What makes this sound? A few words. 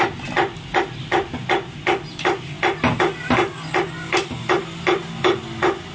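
meat cleaver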